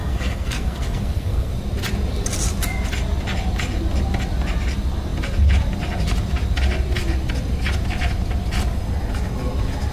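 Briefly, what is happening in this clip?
A pen writing on a sheet of paper: a faint, irregular string of short strokes as words are written out.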